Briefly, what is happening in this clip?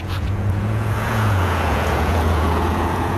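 A motor vehicle driving past.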